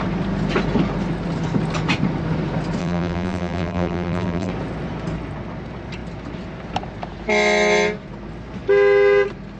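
Two short vehicle horn honks near the end, the first about 7 seconds in and the second about a second and a half later, loud over the steady engine and road hum of a moving motorhome with small cabin rattles.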